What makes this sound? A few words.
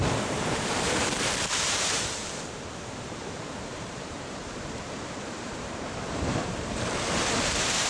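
blowhole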